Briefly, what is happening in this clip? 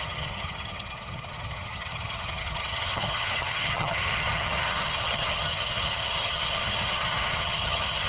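Wind rushing over a helmet-mounted camera's microphone during a descent under an open parachute canopy.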